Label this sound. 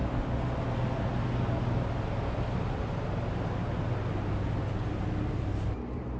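machine hum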